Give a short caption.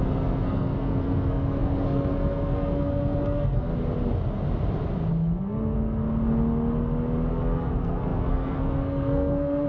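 BMW M135i's tuned N55 turbocharged straight-six with downpipe, catless exhaust and custom exhaust, accelerating at full throttle as heard from inside the cabin. The engine note climbs steadily through each gear and falls back sharply at each of several upshifts.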